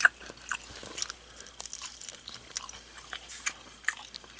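A person chewing a bite of crisp-coated, freshly fried chicken nugget: scattered soft crunches and mouth clicks, the loudest about a quarter-second in.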